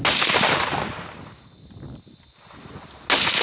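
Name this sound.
gun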